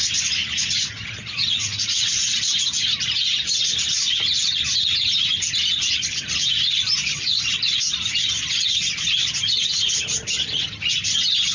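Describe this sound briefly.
Many small birds chirping and twittering continuously in a dense chorus.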